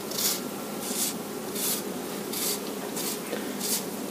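Microplane zester grating Meyer lemon peel: faint, rhythmic rasping strokes, about seven of them at an even pace of roughly three every two seconds.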